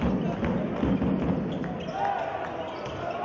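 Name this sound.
basketball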